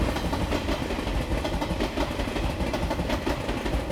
Xiping Rd., Douliu City - Next to the railroad tracks
Next to the railroad tracks, The train passes by
Zoom H2n MS+XY
Yunlin County, Taiwan